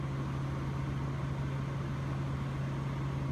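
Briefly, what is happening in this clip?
Helicopter heard from inside the cabin in steady flight: a constant low hum from the engine and rotors over an even rushing noise, unchanging throughout.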